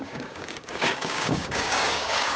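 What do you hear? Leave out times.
Large cardboard shipping box being opened by hand: sharp knocks and tape tearing.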